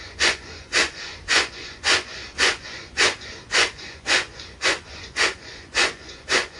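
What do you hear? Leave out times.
Kapalabhati (breath of fire) breathing.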